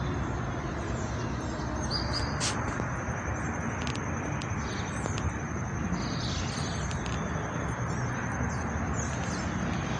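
Outdoor ambience: a steady high-pitched insect trill, a few short bird chirps and a low steady background rumble, with a couple of faint clicks about three seconds in.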